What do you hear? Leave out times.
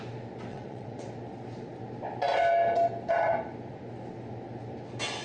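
Metal pots or utensils clattering.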